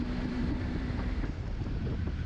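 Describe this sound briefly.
1988 MZ ETZ 250's single-cylinder two-stroke engine running under way, heard from the rider's helmet over wind and road noise. The engine note holds fairly steady.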